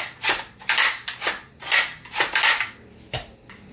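Action of a Hi-Point 995TS carbine in an MBS-95 bullpup stock being cycled by its charging handle: a run of sharp metallic clacks, about two a second, as the bolt is pulled back and snaps forward.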